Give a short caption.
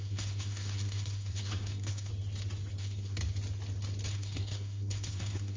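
A metal spoon scraping up minced pork and packing it into a hollowed bitter melon, with frequent small clicks of the spoon and wet, crackly squishing of the meat, over a steady low hum.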